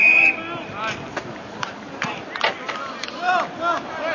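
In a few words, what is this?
whistle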